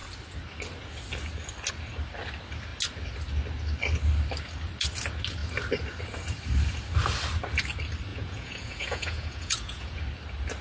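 Soft, quiet chewing of lobster mac and cheese, with a few scattered sharp clicks.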